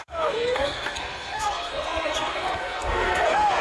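Basketball game sound on a hardwood court: a ball bouncing and players moving, under a steady arena crowd noise that swells about three seconds in. A brief drop-out near the start marks an edit.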